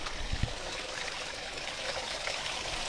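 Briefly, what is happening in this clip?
Small mountain spring trickling and splashing over rocks, heard close up as a steady rush of running water.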